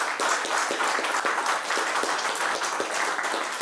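A small audience applauding: many overlapping hand claps.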